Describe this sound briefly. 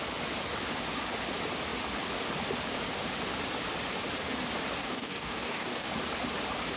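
Shallow forest stream flowing over rocks in small cascades: a steady, even rush of water.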